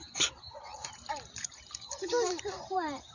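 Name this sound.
water splash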